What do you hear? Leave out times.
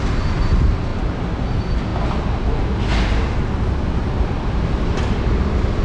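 Steady low rumble of vehicle traffic.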